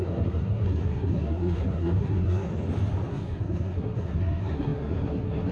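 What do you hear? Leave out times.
Freight train cars rolling past at close range.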